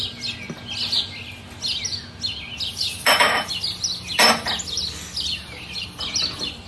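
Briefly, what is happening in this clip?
A small bird chirping rapidly and repeatedly.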